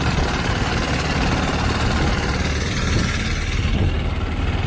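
Motorboat's outboard engine running steadily, mixed with wind and water noise; the sound thins out in its upper range about four seconds in.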